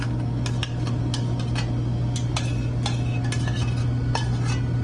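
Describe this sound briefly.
Metal tongs clinking and scraping against a stainless steel pan as thick chicken pot pie filling is stirred and scraped out into a cast iron skillet, with repeated sharp clinks. A steady low hum runs underneath.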